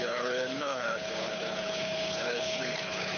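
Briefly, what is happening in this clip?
Steady drone of a Greyhound bus cabin with the engine running: a constant low hum and a steady higher tone.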